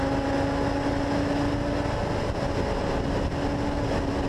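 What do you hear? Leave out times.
Sportbike engine running at a steady high speed, its note held fairly even and creeping slowly higher with a few small steps, under heavy wind rush on the microphone of a motorcycle-mounted camera.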